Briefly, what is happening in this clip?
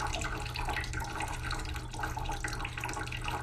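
Water boiling in a saucepan of vegetables, bubbling steadily with many small crackling pops.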